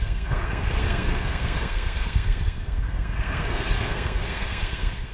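Surf breaking on a sandy beach, the foam rushing up the sand in surges every second or two, with wind rumbling on the microphone.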